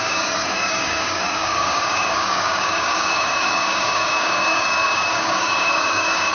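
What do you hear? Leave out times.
Electric heat gun running steadily, its fan giving an even rushing blow with a thin steady whine, as it plays hot air over a frame of sealed honeycomb to melt the wax cappings.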